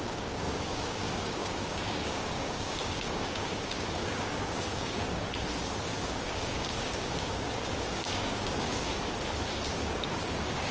Krnjevo 900, Rijeka, rain in building corridor
Rain, building corridor @ Krnjevo 900 complex (of neo futuristic buildings:-)
recording setup: M/S (Sony stereo condenser via Sony MD @ 44100KHz 16Bit
18 November 2002, 20:40